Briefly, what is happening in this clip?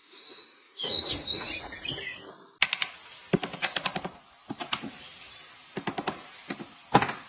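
Pneumatic nail gun firing nails into wooden slats.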